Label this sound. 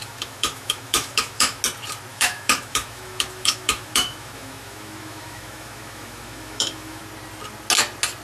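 frying pan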